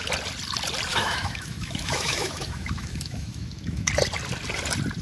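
Shallow seawater splashing and sloshing as a large sailfish is hauled through the water onto a wooden board, over a steady low rumble.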